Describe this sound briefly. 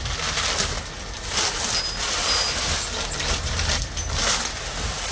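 A large woven-plastic feed bag of beet pulp shreds rustling and crinkling as it is pulled open, hefted and tipped toward a tote.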